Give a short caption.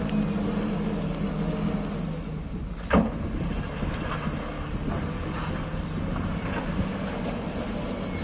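Wheel loader's diesel engine running steadily under load as it pushes a bucket of dirt down an earth slope.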